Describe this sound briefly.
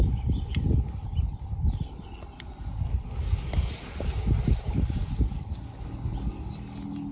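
Gusty wind buffeting the microphone in irregular low rumbles, with a paper bag crinkling as it is crumpled by hand.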